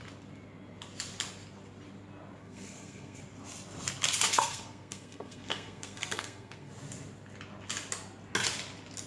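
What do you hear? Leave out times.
Kitchen handling sounds: scattered clicks, knocks and short clattering scrapes of utensils and containers being moved and set down.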